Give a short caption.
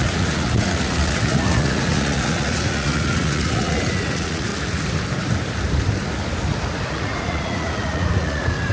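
City street ambience: a steady noise of traffic.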